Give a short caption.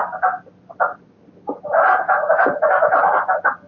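Male wood frogs giving their breeding call.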